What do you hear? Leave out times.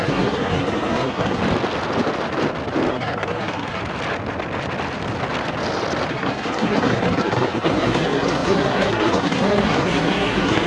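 Steady wind buffeting the microphone of a moving motorcycle, with the motorcycle's running and road noise underneath.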